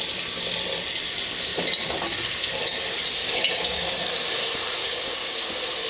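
Steady sizzling of pork, garlic and onion frying in an aluminium pressure cooker as drained beans are tipped in from a bowl, with a few faint clicks.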